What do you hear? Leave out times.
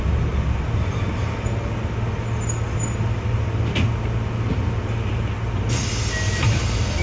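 Keihan 600-series electric train car running: a steady low rumble of wheels on rail with a few sharp knocks.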